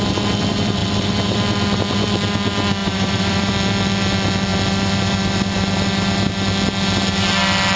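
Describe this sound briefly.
XP2 quadcopter's electric motors and propellers buzzing in flight, heard from the camera riding on the craft: a steady low hum under a set of higher whining tones that shift in pitch with the throttle.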